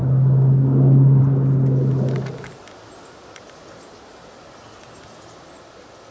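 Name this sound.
hum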